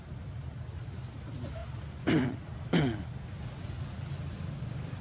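Two short vocal sounds about two seconds in, each falling in pitch, over a steady low rumble.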